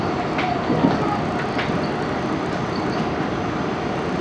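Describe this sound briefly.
Cabin running noise of a 373-series electric express train at speed: a steady rumble of wheels on rail, heard from inside the car.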